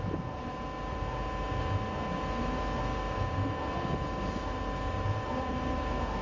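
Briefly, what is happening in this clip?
Steady drone of a ship's diesel engines: a constant hum of several held tones over a low rumble, with wind rumbling on the microphone.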